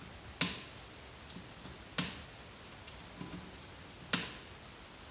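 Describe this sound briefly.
Sharp clicks and knocks of tools and parts being handled while taking apart an old computer monitor.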